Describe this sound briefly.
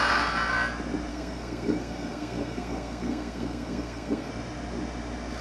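Bench grinder running steadily.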